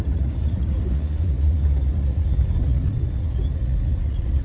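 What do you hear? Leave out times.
Steady low rumble of a moving road vehicle: engine and road noise.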